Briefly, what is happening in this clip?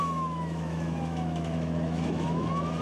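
A fire truck's engine fades as the truck drives away.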